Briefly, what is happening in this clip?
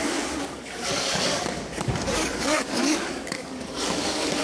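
Quad roller skate wheels rolling and scraping on a hard sports-hall floor, in uneven swells with brighter scraping bursts.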